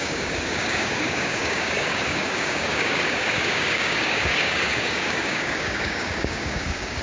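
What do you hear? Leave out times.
Shallow mountain stream rushing steadily over stones.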